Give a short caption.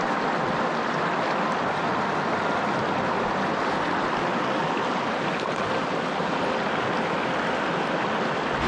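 Shallow mountain creek rushing and babbling over rocks in a steady wash of water noise, with a few brief knocks along the way.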